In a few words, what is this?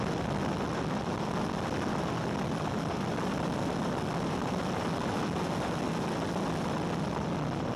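car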